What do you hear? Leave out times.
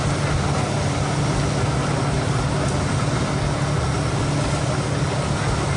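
Steady low machine hum under a constant hiss.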